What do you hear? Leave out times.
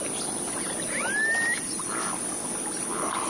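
Outdoor nature ambience.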